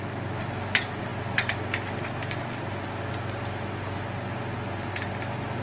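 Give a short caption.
Light clicks and ticks from hands handling wires and wire nuts in a fluorescent light fixture.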